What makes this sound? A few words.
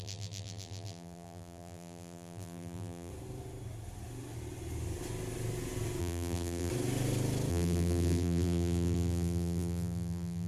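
motor vehicle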